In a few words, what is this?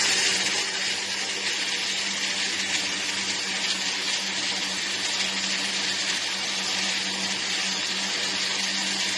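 blender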